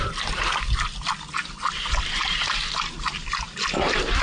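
Small baitcasting reel clicking rapidly and unevenly as it is cranked to wind in a hooked fish on light jigging tackle.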